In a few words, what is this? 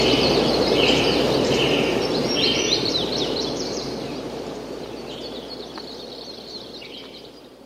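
birds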